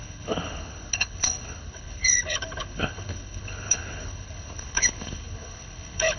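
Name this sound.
wrench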